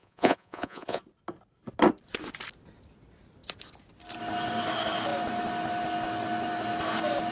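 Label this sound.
power saw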